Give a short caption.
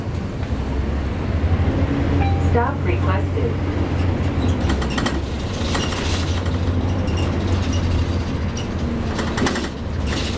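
Diesel engine of a NABI 416.15 suburban-style transit bus heard from the front seat, idling steadily while the bus stands still.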